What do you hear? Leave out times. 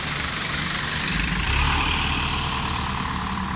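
Road traffic driving by: cars and light trucks passing on a street, with a steady engine hum.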